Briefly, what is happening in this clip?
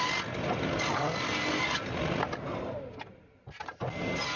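Table saw running and cutting rabbets along the edges of a wooden frame, a steady whine under the noise of the cut.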